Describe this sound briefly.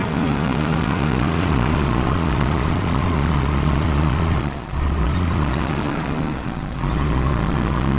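JCB 3DX backhoe loader's diesel engine working under load, revving up and dropping back again and again as the front bucket digs and lifts gravel.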